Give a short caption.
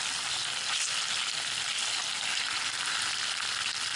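Food sizzling and crackling as it fries in a pan, with stirring.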